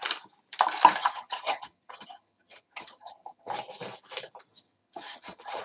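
Small parts and wires being handled on a workbench: irregular clattering, knocking and scraping of small hard plastic and metal pieces, loudest right at the start and again about half a second in.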